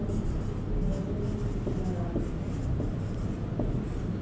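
Marker pen writing on a whiteboard: a run of faint, short, irregular strokes.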